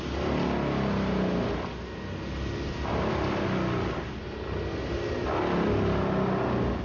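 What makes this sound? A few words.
heavy equipment engine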